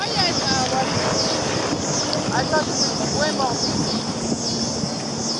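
Wind buffeting the microphone over choppy water splashing around a kayak as it is paddled, with snatches of voices.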